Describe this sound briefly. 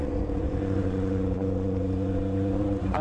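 Kawasaki Z800's inline-four engine running at a steady cruise, its pitch holding even, with road and wind noise as the bike rides along.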